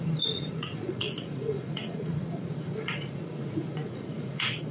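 Chalk writing on a blackboard: a string of short taps and brief scrapes as the letters are formed, the sharpest tap about four and a half seconds in.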